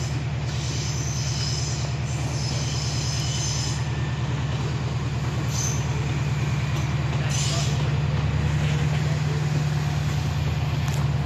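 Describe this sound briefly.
Diesel multiple unit (a Class 165 coupled to a Class 172 Turbostar) running, a loud, steady, deep diesel engine drone.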